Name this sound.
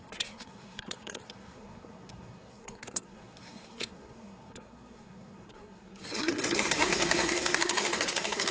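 sewing machine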